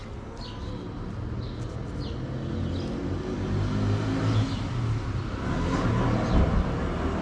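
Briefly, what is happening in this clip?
A motor vehicle's engine running nearby.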